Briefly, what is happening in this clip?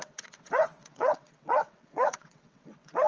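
Norwegian elkhound baying at a wild boar.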